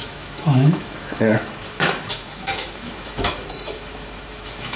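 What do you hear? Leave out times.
Wire whisk clinking and knocking irregularly against a stainless-steel saucepan as a sauce is whisked, among other metal kitchen clatter.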